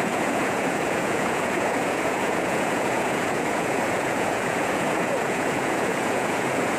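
Shallow river flowing over rocks and small rapids: a steady, even rushing of water that does not change.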